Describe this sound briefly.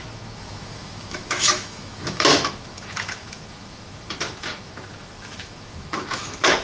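Plastic clicks and clunks from the cassette decks of a Sony CFS-W600 boombox: a piano-key transport button pressed to stop, a cassette door opened, the tape pulled out and pushed into the other deck, and the door snapped shut. About a dozen sharp, separate clicks with quiet between them.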